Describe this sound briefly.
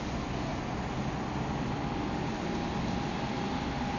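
Jet airliner engines running: a steady roar with a thin, steady whine above it.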